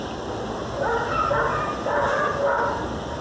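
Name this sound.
dog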